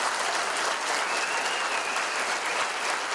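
A large audience applauding, with dense, steady clapping throughout.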